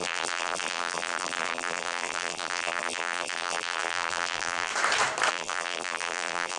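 Small audience applauding, a dense patter of clapping that eases off toward the end.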